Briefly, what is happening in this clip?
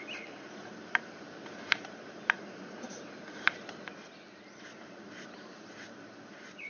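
Chef's knife cutting through slices of raw potato and knocking on a bamboo cutting board.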